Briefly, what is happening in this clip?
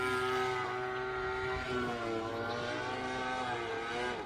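Gasoline engine of a radio-controlled aerobatic plane taking off and flying manoeuvres.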